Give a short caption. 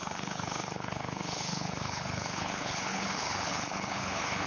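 Turbine helicopter running on the ground with its main and tail rotors turning: a steady rush of rotor and engine noise with a thin high whine held above it.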